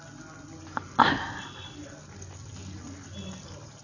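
Fish curry gravy simmering in a steel pan, with a faint bubbling as it thickens. About a second in there is one brief, louder sharp sound that quickly dies away.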